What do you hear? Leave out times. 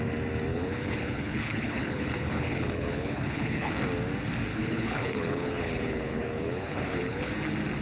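Diesel engine of a ballast work train running steadily, its tone wavering up and down in pitch over a steady rushing noise.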